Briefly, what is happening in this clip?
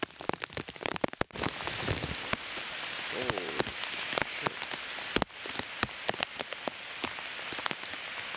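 Heavy downpour of rain pattering on hard surfaces, with a steady hiss and many sharp drop hits close by.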